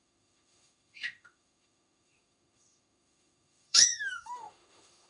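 African grey parrot calls: a short high chirp about a second in, then a loud burst of falling whistled notes about four seconds in with a lower falling note after it, and a sharp click near the end.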